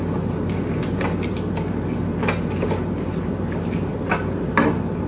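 Wire potato masher mashing softened vegetables in a skillet, with a few scattered light clicks as it taps against the pan.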